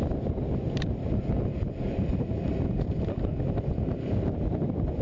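Wind buffeting the action camera's microphone on a small boat under way: a loud, steady rumbling rush. A single sharp click about a second in.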